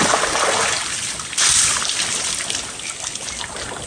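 Water splashing and trickling, with one louder splash about one and a half seconds in, then fading to a faint trickle.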